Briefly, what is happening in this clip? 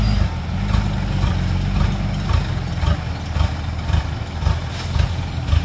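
Diesel engine of a small cab-over dump truck running under load as the truck pulls forward with its bed tipped up, spreading its load of soil.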